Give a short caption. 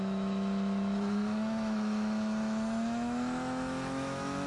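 Twin-turbo Toyota 2JZ inline-six of a land-speed streamliner running under load on a hub dyno, its pitch climbing steadily through a gear.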